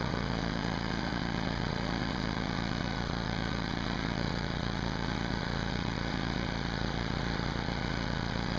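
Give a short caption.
A small engine running steadily at one constant speed, its pitch neither rising nor falling.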